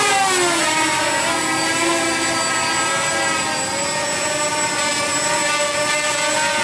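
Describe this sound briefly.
Walkera Furious 320 quadcopter's brushless motors and propellers whining steadily as it descends on automatic return-to-home, the pitch wavering as the motors adjust.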